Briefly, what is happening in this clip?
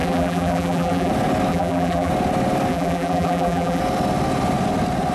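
CEC 6x16 wash plant running: a steady mechanical hum and whine from its electric-driven vibrating screen and conveyor belts, over a steady rushing noise.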